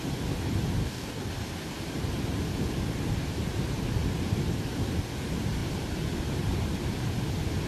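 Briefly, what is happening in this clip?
Hongryong Falls, a 20 m waterfall swollen by recent monsoon rains, crashing into its plunge pool: a loud, steady rushing roar, heaviest in the low end.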